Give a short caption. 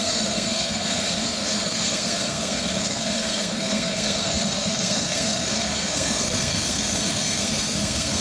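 Twin-turboprop transport aircraft running its engines with the propellers turning: a steady turbine and propeller drone.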